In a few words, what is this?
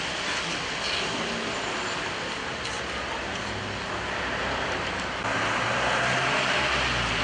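traffic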